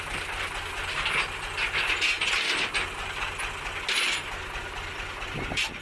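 Heavy diesel truck engine idling, a steady pulsing low rumble, with higher clattering noise over it and a couple of sharp knocks after about four seconds.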